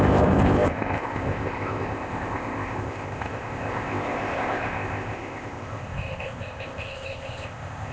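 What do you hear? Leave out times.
Motor scooter engine, road noise and wind on the microphone while riding along a road.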